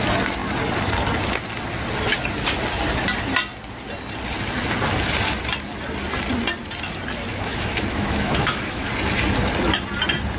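Egg and oysters frying in a shallow pool of oil in a large steel wok, sizzling steadily, with metal spatulas scraping and clinking against the pan. A sharp clink about three seconds in is followed by a brief drop in the sizzle, which then builds again.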